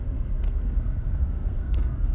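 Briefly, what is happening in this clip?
Steady low road and engine rumble of a car driving slowly, heard from inside the cabin. A few short sharp clicks cut through it.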